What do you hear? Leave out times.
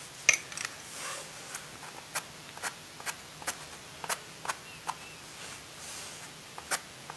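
Coloured pencil flicking short strokes on toned paper to draw eyelashes.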